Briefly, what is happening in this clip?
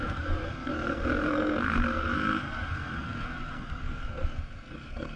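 2017 Beta 430 RR-S single-cylinder four-stroke dirt bike engine under hard riding, revving up in repeated bursts of acceleration and backing off between them. Occasional sharp knocks come through over the rough ground.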